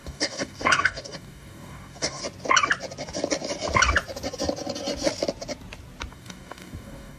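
Kittens pawing at a tablet screen: soft taps and scratches of paws on the glass, with a few short high-pitched sounds at intervals.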